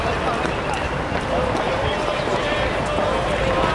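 Indistinct speech over a steady background of outdoor crowd and street noise.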